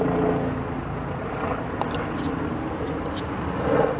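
Steady low drone of a distant engine, with a few sharp clicks as cooked crab leg shell is cracked and pulled apart by hand.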